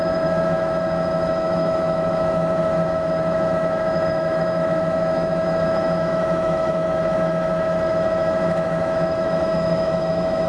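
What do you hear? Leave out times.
Bell 206B-III JetRanger III helicopter in flight, heard from inside the cabin: the Allison 250 turboshaft's steady whine over the low drone of the rotor.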